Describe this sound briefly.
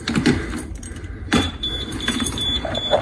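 Ignition keys jangling on their ring in a school bus's dashboard.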